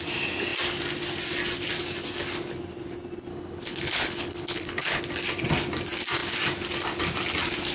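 Plastic wrappers being peeled off individually wrapped cheese slices, crinkling, with a few sharp clicks and taps on the counter. A faint steady hum underneath.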